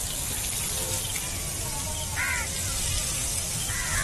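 A crow cawing twice, about a second and a half apart, over quiet outdoor background.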